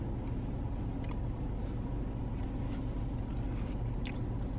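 Steady low hum of a car idling, heard from inside the cabin, with a couple of faint clicks.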